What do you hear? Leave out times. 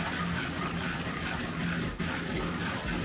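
Plastic float scraping across wet textured thin-coat render in repeated gritty strokes, smoothing out drag marks in the finish.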